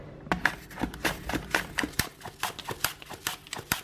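An apple being sliced on a hand-held plastic mandoline: quick strokes across the blade, several a second, starting about half a second in.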